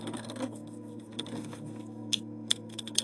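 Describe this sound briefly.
Stick stirring white acrylic paint in a plastic yogurt container.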